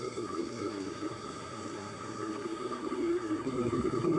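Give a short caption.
Underwater ambience picked up by a dive camera in its housing: a steady hum over a hiss.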